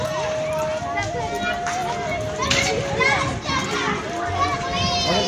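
Many children shouting, chattering and squealing as they play, with a high shriek about four and a half seconds in. A steady held tone that shifts in pitch in small steps runs underneath.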